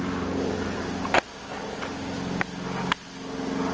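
A steady motor hum made of several even low pitches, broken by three sharp clicks about one and a half, two and a half and three seconds in; after the first and last click the hum drops in level and then builds back up.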